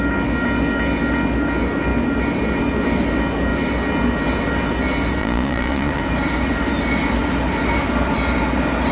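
Freight train rolling past: a steady rumble of wheels on rails with a steady high-pitched ringing of several tones above it.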